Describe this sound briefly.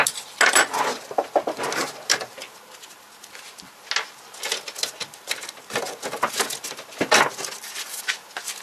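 Metal clinks, taps and rattles from the sheet-metal box of an electric grill and its heating element being handled.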